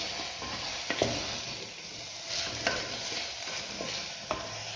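Chopped greens, carrot and beans sizzling as they are sautéed in oil in a metal pressure cooker pot, stirred with a wooden spatula that knocks against the pot a few times.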